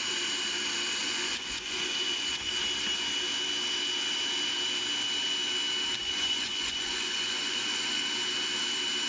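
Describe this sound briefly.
Food processor motor running steadily with a high whine as it blends a thick chickpea falafel mixture.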